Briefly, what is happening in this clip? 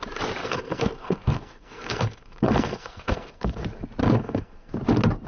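Rummaging through plastic storage tubs: irregular knocks and clatters of plastic lids and bins and of boxes being shifted.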